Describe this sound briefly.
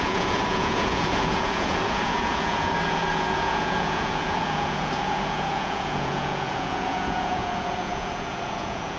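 Electric commuter train running, heard from aboard: a steady rumble with a motor whine that holds its pitch.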